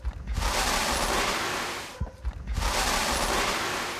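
Granular fertilizer poured from a collecting tray into a bucket, two long rushing pours, each swelling and fading over about a second and a half, with a brief gap and light knocks between them. The pours are part of a calibration test of a front-tank fertilizer metering unit.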